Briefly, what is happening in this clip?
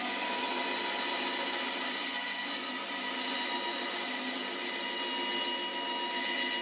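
Bandsaw running and cutting through a thin softwood board.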